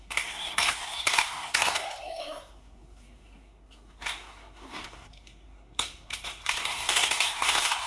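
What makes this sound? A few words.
toy car track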